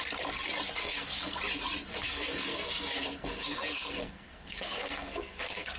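Coconut milk pouring from a strainer into a metal pot while a wooden spoon stirs and scrapes through hunkwe flour, a steady splashing pour with uneven scraping strokes.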